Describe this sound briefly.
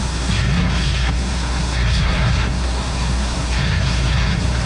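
Gouging out a weld on a steel skid steer axle tube: a loud, steady hissing blast with crackle.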